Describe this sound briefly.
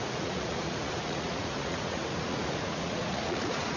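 Mountain stream rushing over rocks.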